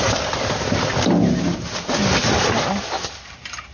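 Plastic bags and rubbish rustling and crinkling as a litter-picker grabber pokes through them in the bottom of a metal dumpster, dying away near the end.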